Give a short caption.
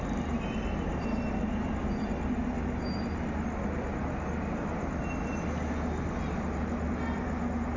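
Passenger coaches of an arriving express train rolling past: a steady rumble of wheels on rail, with a low steady hum and a few brief, faint high squeals.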